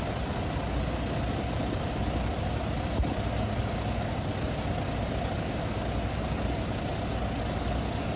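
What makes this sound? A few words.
fire engine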